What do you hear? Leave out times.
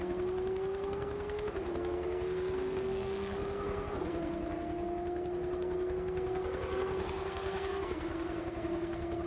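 Onboard engine sound of a Peugeot 908 turbodiesel V8 prototype at speed.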